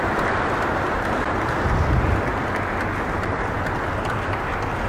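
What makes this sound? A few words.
applause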